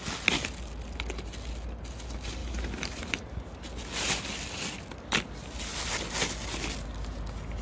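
Crinkling and scratchy rustling of painting materials handled close to the microphone, including a crumpled metal paint tube being squeezed, in a string of bursts with a few sharp clicks, easing off near the end.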